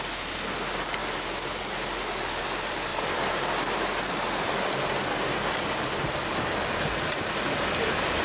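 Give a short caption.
Cloudburst.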